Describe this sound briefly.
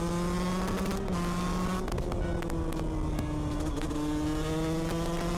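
KTM 125 SX two-stroke single-cylinder engine under way, its revs climbing under throttle and falling away off it, with several sudden drops in pitch at upshifts. Wind noise runs underneath.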